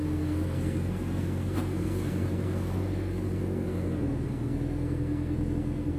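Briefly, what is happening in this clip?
Kato HD 512E crawler excavator's diesel engine running steadily under hydraulic load, heard from the cab, as the bucket digs mud from a shallow canal bed.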